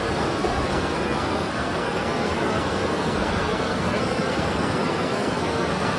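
Whitewater river rushing steadily over rapids, an even unbroken noise.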